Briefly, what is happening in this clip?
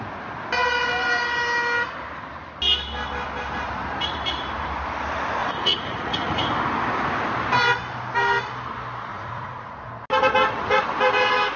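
Car horns of passing cars honking one after another, in long blasts and short toots at several different pitches, with the rush of cars driving by between them. The drivers are honking at the house as they pass.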